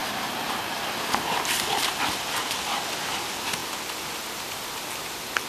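Yellow Labrador playing with a soccer ball on grass and stone paving: scattered light taps and knocks of the ball and paws over a steady outdoor hiss, with one sharper click near the end.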